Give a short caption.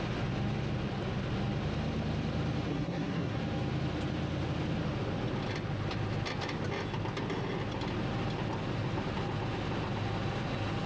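Nissan Titan pickup's engine running steadily as the truck slowly backs up toward a trailer hitch.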